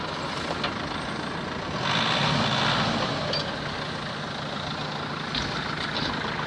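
Off-road SUV engine running steadily as the vehicle crawls over rough hillside ground, swelling louder for about a second and a half some two seconds in, with a couple of light clicks.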